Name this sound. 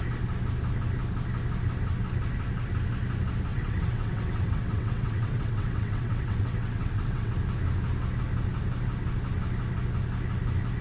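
pliers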